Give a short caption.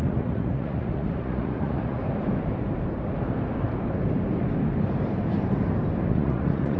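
Airbus A350 jet airliner's Rolls-Royce Trent XWB engines running at high power as it rolls along the runway, a loud, steady jet noise throughout.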